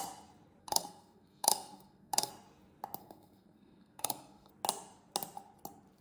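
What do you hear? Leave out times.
A spatula knocking and scraping against a beaker while stirring vitamin E oil into whipped shea butter.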